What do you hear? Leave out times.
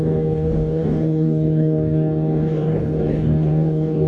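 Yamaha XJ6's inline-four engine heard from the saddle while riding.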